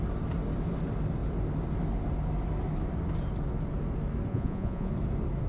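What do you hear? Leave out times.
Suzuki Mehran small car driving, heard from inside the cabin: a steady low engine drone and road noise.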